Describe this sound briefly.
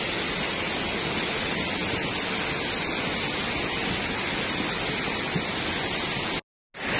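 Steady, loud rushing noise of heavy rain and fast-flowing muddy floodwater.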